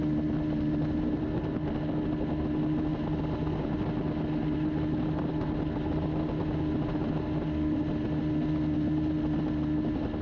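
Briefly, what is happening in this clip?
Outboard motor of a flats skiff running steadily with the boat underway at speed.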